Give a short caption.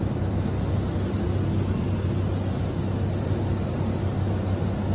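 DHC-3 Otter floatplane's engine and propeller running steadily in flight after takeoff, heard from inside the cabin as a loud, even, low drone.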